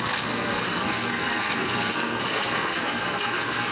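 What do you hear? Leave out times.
Tractor engine running steadily under load, driving a rear-mounted stone crusher whose rotor breaks up stones in the soil.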